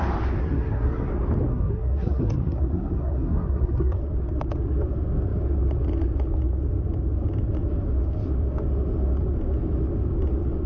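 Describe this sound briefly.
Steady low rumble of wind buffeting the microphone of a camera moving along a road, with road noise.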